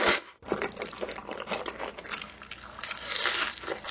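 Close-miked slurping of creamy pasta noodles, loudest in the first half second and cutting off sharply, followed by wet chewing and mouth clicks with more slurps through the rest.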